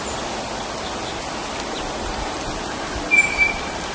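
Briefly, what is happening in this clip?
Short songbird calls at a seed feeder.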